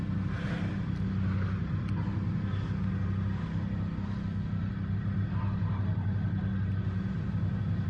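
A steady low hum at an even level.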